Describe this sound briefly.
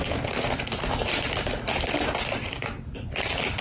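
Clear plastic wrapping crinkling and crackling as a pair of Pokémon TCG tokens is unwrapped by hand.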